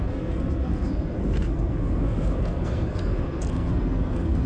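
Steady low rumble outdoors with a scattering of short light clicks, like footsteps on pavement.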